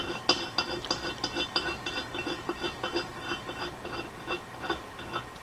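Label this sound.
metal parts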